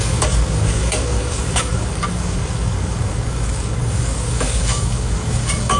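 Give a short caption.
Food sizzling on a street-stall toast griddle.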